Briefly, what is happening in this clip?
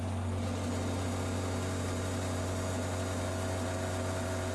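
Denford Micromill 2000 CNC milling machine cutting acrylic stock with an end mill: a loud, steady motor hum with several steady tones.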